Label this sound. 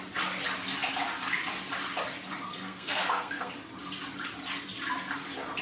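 sink water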